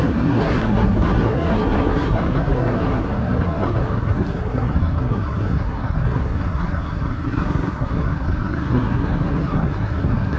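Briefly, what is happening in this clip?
Enduro motorcycle engine running continuously on a gravel track, heard from the riding bike itself, with other dirt bikes running just ahead.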